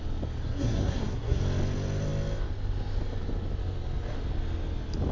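Honda X-ADV's 745 cc parallel-twin engine pulling hard from on board, its pitch shifting as it climbs through the automatic gears, with the rear wheel just slipping under the power.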